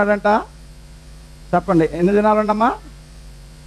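Steady electrical mains hum from the sound system, heard plainly in the pauses between two short spoken phrases from a man.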